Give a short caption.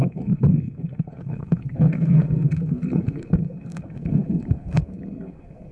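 Muffled sloshing and gurgling of river water moving around a camera held underwater.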